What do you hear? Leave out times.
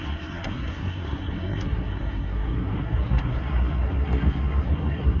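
Car driving, heard from inside the cabin.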